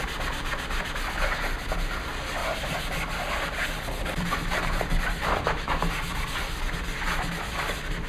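A Mr. Clean Magic Eraser (melamine foam sponge) scrubbed back and forth over a cardboard box: steady dry rubbing made of many quick, short strokes.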